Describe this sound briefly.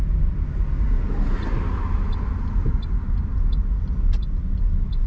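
A car passing on a wet street.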